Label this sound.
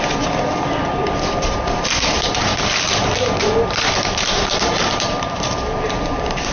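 wrapping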